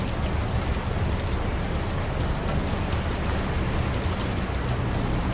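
Steady city rain: a constant hiss of rain on hard surfaces, with scattered patter of individual drops and a steady low rumble beneath.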